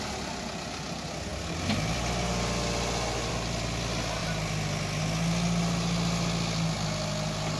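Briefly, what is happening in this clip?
Sonalika tractor's diesel engine running steadily.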